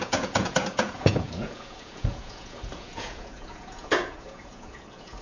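Wire whisk beating thin malawax batter in a stainless steel bowl, the rapid strokes clicking against the metal about five times a second, then stopping about one and a half seconds in. A couple of single knocks follow.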